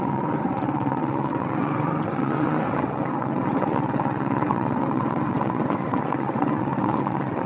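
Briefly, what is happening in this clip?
Yamaha MT-15's single-cylinder engine running steadily at low speed in low gear over a rough dirt track, its pitch wavering a little with the throttle.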